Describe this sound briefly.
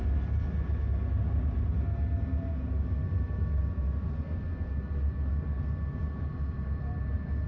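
Interior running noise of a 1988 ASEA M31 articulated tram with thyristor control: a steady low rumble of wheels on rails.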